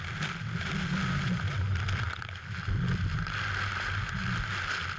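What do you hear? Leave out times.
Tour speedboat's engine running hard over choppy water, with rushing water and heavy spray.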